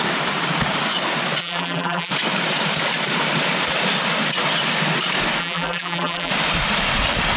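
Crampons and ice axes biting into steep, firm snow: irregular crunches and clicks, about one a second, over a steady background hiss.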